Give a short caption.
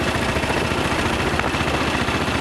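Royal Enfield single-cylinder motorcycle engine running steadily while riding at road speed, with wind rushing over the microphone.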